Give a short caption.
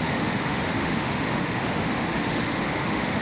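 Steady wash of breaking surf on a sandy beach, with wind on the microphone.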